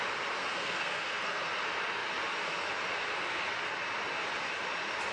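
Jet airliner engines running, a steady rushing noise with no change in level.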